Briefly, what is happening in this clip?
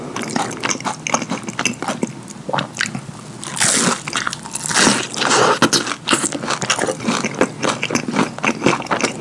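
Close-up mouth eating sounds: crunchy biting and wet, smacking chewing of a crispy hash brown and cheese-sauce-dipped chicken nuggets, a dense run of rapid clicks and crunches.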